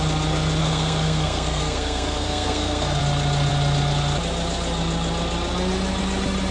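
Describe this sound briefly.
Heavy equipment engine running at the work site.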